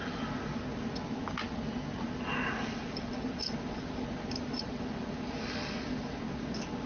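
A few faint, scattered light clicks of small folding-knife parts (pivot collars, handle scale) being handled and fitted, with soft crinkling of a small plastic parts bag, over a steady low hum.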